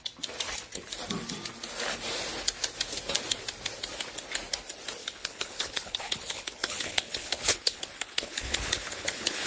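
A litter of Lycan Shepherd puppies scrambling through shredded-paper bedding: a rapid, continuous crackling rustle of paper under their paws, full of small sharp clicks.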